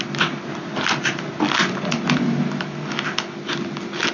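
Baking-paper piping bag filled with yogurt crinkling faintly as it is squeezed by hand, a scatter of soft paper crackles.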